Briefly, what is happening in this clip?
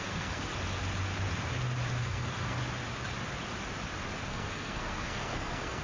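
Fountain jets splashing steadily into stone basins, a continuous rushing hiss of falling water.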